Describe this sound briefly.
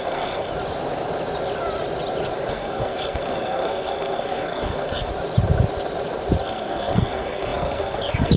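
Open-air ambience.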